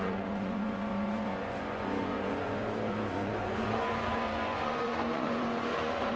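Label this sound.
diesel truck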